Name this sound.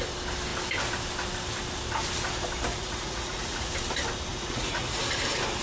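handling noise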